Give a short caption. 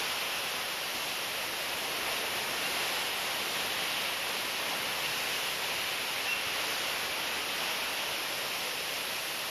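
Steady rushing of white water churned up along the hull of a moving ship, swelling and easing slightly as the waves pass.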